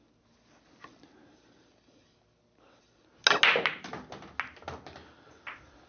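A nine-ball break shot about three and a half seconds in: a sharp crack of cue on cue ball into the rack, then a quick run of pool balls clacking off each other and the cushions for about two seconds as the rack scatters and balls are pocketed. Before it, only faint taps.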